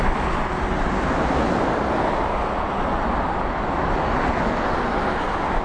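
Airbus A380-841's four Rolls-Royce Trent 970 turbofans at takeoff thrust as the jet rotates and lifts off: a loud, steady jet roar with a faint steady tone running through it.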